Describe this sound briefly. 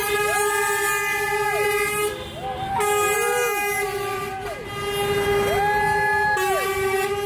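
Truck air horns sounding from a passing lorry convoy: a steady horn chord held throughout.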